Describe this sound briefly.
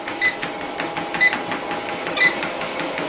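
Treadmill running with its belt turning.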